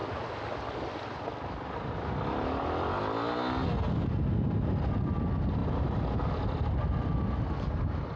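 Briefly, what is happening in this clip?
Yamaha Ténéré 250's single-cylinder four-stroke engine running under throttle on a ride, mixed with a rush of wind noise.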